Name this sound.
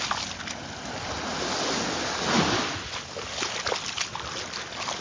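waves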